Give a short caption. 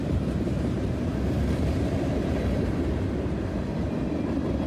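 Freight train cars rolling past close by: a loud, steady rumble of steel wheels on the rails with the clickety-clack of wheels over rail joints.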